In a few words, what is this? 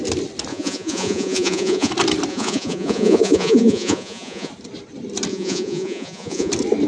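pigeon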